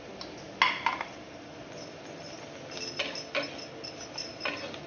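A spatula stirring in a clay kadhai, knocking and scraping against the pot's side as chopped onion, garlic and ginger fry in oil. There is a loud cluster of two or three knocks about a second in, then a run of lighter taps and scrapes from about three seconds on.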